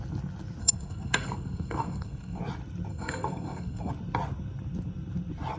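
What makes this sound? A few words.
stirring spatula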